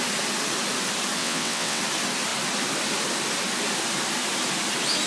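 Steady rush of a small waterfall splashing into a pond, an even hiss with no change in level. A faint high chirp sounds near the end.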